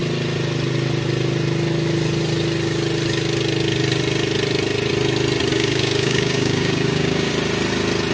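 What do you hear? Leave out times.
Riding lawn mower engine running at a steady speed while towing a sprayer. It grows fainter as the mower drives away.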